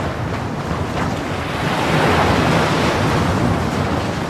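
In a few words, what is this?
ocean waves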